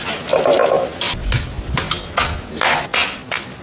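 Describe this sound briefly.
Ingredients being worked in a volcanic-stone molcajete.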